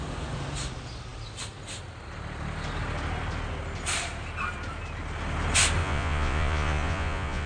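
Heavy truck engine running with a deep, steady rumble that grows louder about five and a half seconds in, broken by several short sharp hisses.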